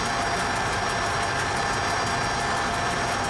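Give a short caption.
A train running through a railway tunnel: a loud, steady rumble with a few steady tones over it, unchanging throughout.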